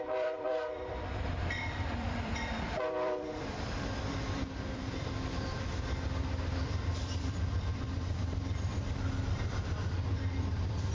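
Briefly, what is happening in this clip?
NJ Transit commuter train passing, led by a multilevel cab car. Its horn sounds one long blast.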